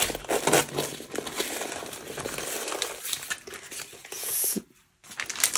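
A diamond painting canvas being rolled up by hand, its plastic crinkling and rustling, with a brief pause about four and a half seconds in.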